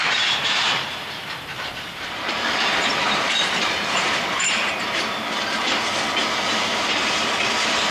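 Freight train rolling past, its cars' wheels clicking over rail joints in an uneven rhythm, with a louder rush of noise in the first second.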